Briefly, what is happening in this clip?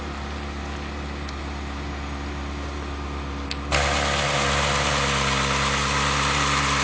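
Ferrari 360 Modena's 3.6-litre V8 idling steadily.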